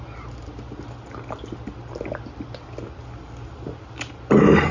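A person drinking from a plastic bottle: faint swallowing and liquid sounds, then a short, louder sound about four and a half seconds in as the bottle comes away from the mouth.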